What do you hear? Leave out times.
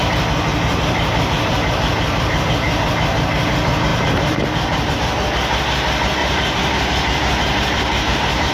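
A steady low mechanical drone, like a motor running nearby, with a few light metallic clinks as steel gearbox shafts and gears are handled.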